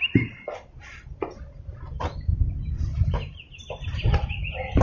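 Birds calling faintly: quick series of short high notes, one run just after the start and a longer one from about three seconds in, over a low rumble and a few scattered clicks.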